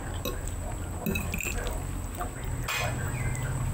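A metal fork clinking against a ceramic plate while twirling spaghetti: a few light clinks, two of them sharper, over a very quiet background.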